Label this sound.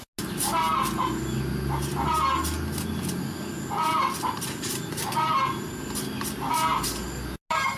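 chicken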